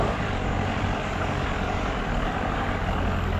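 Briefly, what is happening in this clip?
Four-wheel-drive jeep's engine running steadily in four-wheel drive high range as it drives along a rough dirt and stone track, with tyre and road noise close to the front wheel.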